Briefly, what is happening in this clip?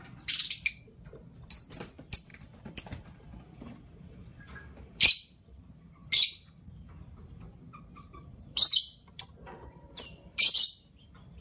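Lovebirds chirping.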